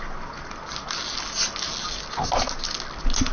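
Trading cards and a foil booster-pack wrapper being handled: a stretch of crinkling rustle, then two sharp clicks about two and a half seconds in, under a second apart.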